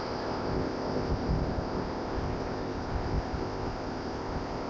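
Wind rumbling on the microphone over the steady wash of shallow sea water.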